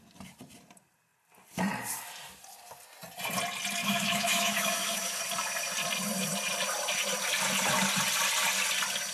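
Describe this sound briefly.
A few small clicks of the toilet's angle-stop shutoff valve being handled.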